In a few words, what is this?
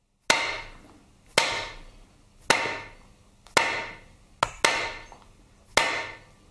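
hammer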